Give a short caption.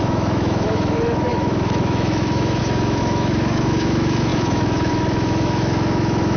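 Craftsman riding lawn mower's engine running steadily as the mower drives across rough grass.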